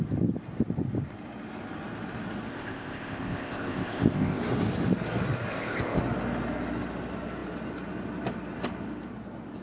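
A vehicle passing: a smooth noise swells to a peak about five and a half seconds in and then fades. It follows a second and a half of uneven low rumbling, and two sharp clicks come near the end.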